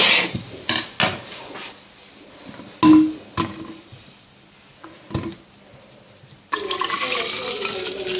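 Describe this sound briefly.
Small handling knocks and a single sharp clink.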